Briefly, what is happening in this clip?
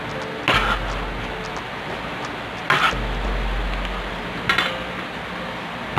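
Kitchen knife knocking on a wooden chopping board while boiled beef innards are cut.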